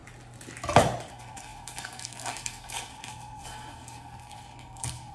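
Plastic packaging of a raw pork shoulder being slit and peeled open, with faint crinkling and rustling. About half a second in, a single sharp knock as the knife is set down on the cutting board.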